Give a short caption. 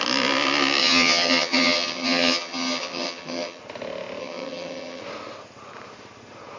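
An off-road motorcycle engine approaching along a dirt track.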